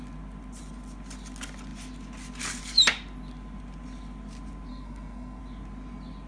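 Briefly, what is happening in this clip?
Paper and plastic handling: a CD jewel case slid out of a parchment-paper envelope.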